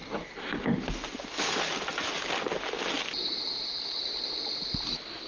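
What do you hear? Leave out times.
Sharp metallic clicks and clinks of a hunter's saddle harness, rope and climbing sticks being handled and carried.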